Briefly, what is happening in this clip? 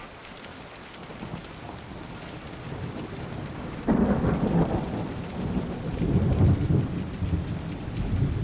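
Rain falling with rolling thunder.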